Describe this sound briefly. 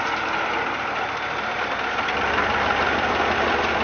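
Ford Bronco's turbocharged IDI diesel engine running at low speed under load as the truck crawls up a dirt ledge.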